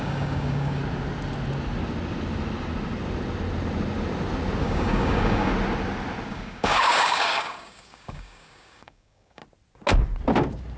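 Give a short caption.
A car drives up with a steady engine and tyre noise that swells.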